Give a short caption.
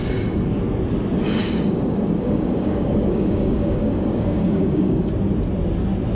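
1927 Sydney 'red rattler' single-deck electric train set running past at close range as it pulls out of the platform: a steady heavy rumble of wheels and motors.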